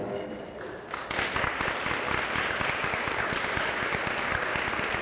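A high school choir's final held chord dies away, and about a second and a half in the audience breaks into applause, which keeps going steadily.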